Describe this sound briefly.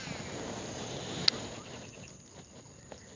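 Outdoor background with a steady high insect drone.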